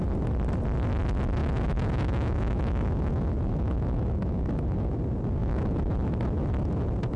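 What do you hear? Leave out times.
Strong wind buffeting the outdoor nest camera's microphone: a loud, steady low rumble with gusts.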